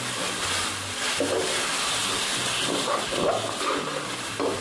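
Masala of tomatoes, green chillies and yogurt sizzling in hot oil in a steel kadai, with a spatula stirring it and scraping the pan several times.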